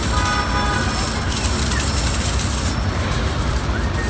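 Outdoor street ambience with a steady low rumble. A short high call, a few level tones stacked together, sounds during about the first second and a half.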